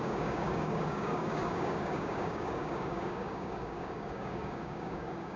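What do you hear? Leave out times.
Kawasaki R68A subway train pulling out of the station.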